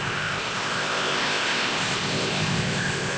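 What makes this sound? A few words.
vehicle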